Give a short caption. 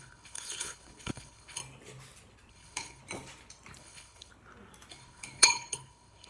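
Fork clinking and scraping against a bowl of noodle soup while eating, in scattered sharp clinks.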